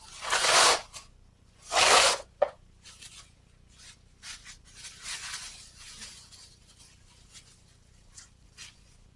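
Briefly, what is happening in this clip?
Plastic bag being ripped open by hand.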